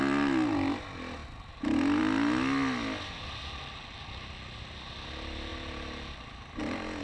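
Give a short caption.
KTM dirt bike engine revving in bursts as the bike rides over sand dunes, the pitch climbing and dropping with the throttle.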